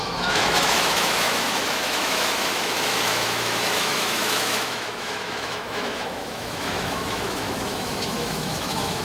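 Haunted attraction's industrial machinery soundscape: a loud, steady hiss over a low rumble, with a low hum rising for a second or two around the middle.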